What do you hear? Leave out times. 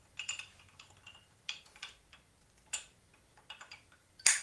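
Brake pads being fitted into a motorcycle's monoblock brake caliper, metal pad plates clicking and clinking against the caliper and its pad spring in an irregular scatter of sharp clicks.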